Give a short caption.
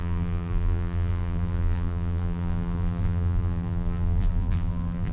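Steady rumble of a car driving along the road, engine and tyre noise.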